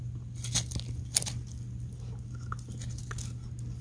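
An American Akita puppy chewing on a dry stick and tree branch, with a few sharp crunches and cracks of wood, the loudest about one and a half seconds in.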